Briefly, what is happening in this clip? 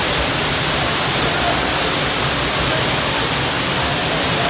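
Waterfall pouring over a rock ledge into a plunge pool: a steady, even rush of falling water.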